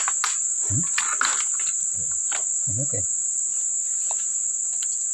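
Steady high-pitched drone of a chorus of insects, with a few sharp clicks and snaps from thin sticks being handled in the first second and a half.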